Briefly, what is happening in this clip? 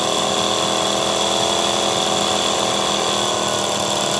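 Embroidery sewing machine running steadily, its needle stitching fast as the hooped cloth is guided by hand, the motor's pitch wavering slightly.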